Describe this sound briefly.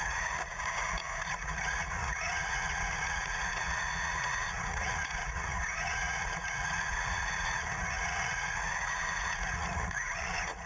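Remote-control car driving fast on asphalt, heard from a camera on its body. Its motor note rises and falls in pitch as it speeds up and slows, over a steady rumble of the tyres on the road.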